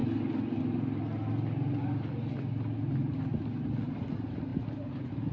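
Steady low hum of a running motor, with a few pitched lines, slowly fading. A few short knocks near the end.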